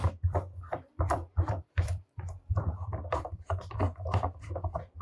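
Irregular clicks and knocks of plastic on plastic as a plastic back-nut tank connector is handled and pushed into the hole of a plastic water tank, over a low steady hum.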